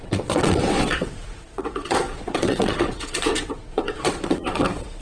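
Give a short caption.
Plastic case of a jump starter being handled and prodded with a screwdriver: scattered light clicks, knocks and rustles.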